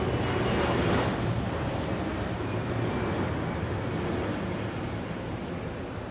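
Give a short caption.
Twin-engine jet airliner passing low overhead.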